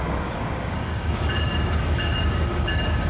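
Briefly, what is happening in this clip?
Freight train with diesel locomotives running past, a steady heavy rumble with wheel noise.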